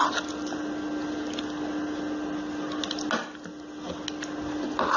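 Metal spoon stirring chicken pieces in a thick yogurt marinade in a bowl: wet squelching, with a few clicks of the spoon against the bowl, the sharpest about three seconds in and a quick run of them near the end. A steady low hum runs underneath.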